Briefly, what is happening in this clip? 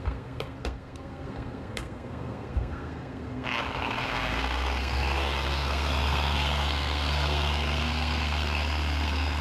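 Electric rotary polisher with a foam pad buffing ceramic primer polish into car paint.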